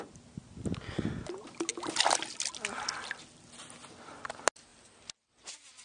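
Water splashing and trickling, loudest one and a half to two and a half seconds in, with scattered clicks of handling; it cuts off abruptly about four and a half seconds in, leaving fainter lapping.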